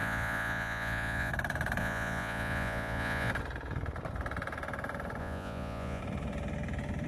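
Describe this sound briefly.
Sears garden tractor's 6 hp single-cylinder air-cooled diesel engine running, growing louder and quieter in long stretches.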